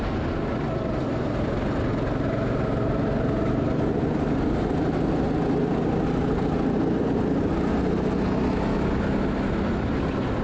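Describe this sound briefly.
Go-kart engine running at speed, its drone drifting a little up and down in pitch through the corners, with wind and road noise.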